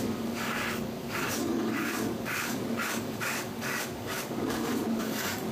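Short scraping strokes of an Apollo slant bar safety razor cutting through lathered stubble on the neck, faint, about two strokes a second.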